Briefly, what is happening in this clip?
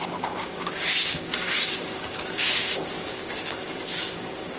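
A flour tortilla being folded and pressed flat by hand on a wooden cutting board: about five soft rubbing swishes as it slides and creases.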